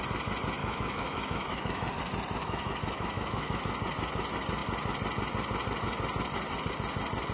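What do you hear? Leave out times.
John Deere 60's two-cylinder engine idling steadily, a fast, even pulsing beat.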